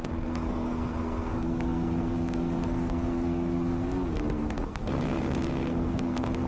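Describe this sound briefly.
Motorcycle engine running at a steady high road speed, with heavy wind rumble on the microphone.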